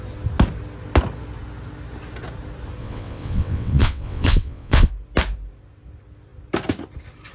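Sharp metal knocks and clacks from handling a Nikko 24 V starter motor over a steel workbench: single knocks about half a second in and half a second later, four in quick succession around the middle, and a last pair near the end. A low steady hum underneath stops about five and a half seconds in.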